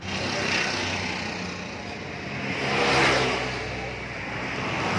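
Road traffic passing close by, a steady noise of engines and tyres that swells as vehicles go past, loudest about three seconds in and again near the end.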